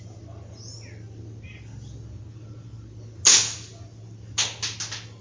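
A .177 Crosman Titan air rifle firing a single shot: one sharp crack about three and a half seconds in. About a second later comes a quick run of four fainter clicks.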